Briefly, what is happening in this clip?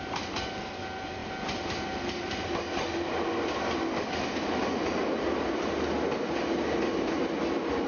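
Japanese level-crossing alarm ringing with steady tones.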